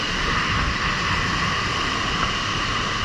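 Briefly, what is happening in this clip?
Steady wind on the microphone mixed with the wash of surf breaking on a beach.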